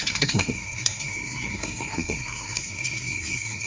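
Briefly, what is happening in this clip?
Steady, high-pitched chirring of crickets, with scattered clicks and taps of chopsticks against a stainless steel bowl as sticky sago paste is twirled into kapurung balls.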